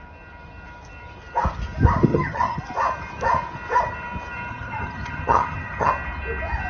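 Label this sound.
dog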